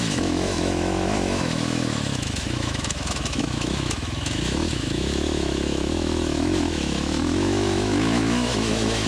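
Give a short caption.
Enduro motorcycle engine ridden hard off-road, its pitch climbing and dropping back over and over as the throttle is opened and closed, with some rattling of the bike over rough ground.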